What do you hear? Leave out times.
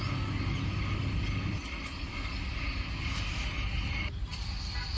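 Steady low rumble and hum of a motor-driven crop-spraying pump running.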